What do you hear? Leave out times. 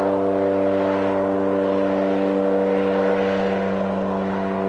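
A de Havilland Canada DHC-3 Otter floatplane on its takeoff run: the single turboprop engine and propeller make a loud, steady pitched drone over the hiss of spray, and the sound fades slowly as the plane moves away.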